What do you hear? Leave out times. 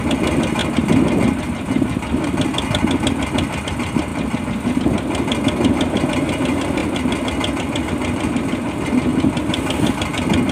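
Small fishing boat's engine running steadily at idle, a constant low drone with a faint fast ticking over it.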